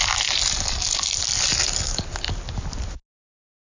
Squish from a pot of overcooked rice and a spoon.